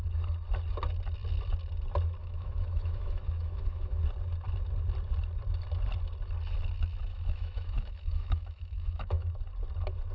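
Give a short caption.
Steady low rumble of wind and vibration on a handlebar-mounted camera as a cyclocross bike rides over a bumpy dirt and grass course, with scattered knocks and rattles as the bike hits bumps.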